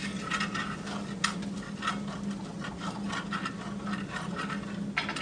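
Wire whisk scraping and stirring a flour roux in a cast iron skillet: faint, irregular, repeated scrapes of wire on iron.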